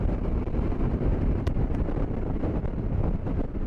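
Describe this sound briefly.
Motorcycle running at road speed with heavy wind rushing over the helmet-mounted microphone, a steady loud rush with the engine under it.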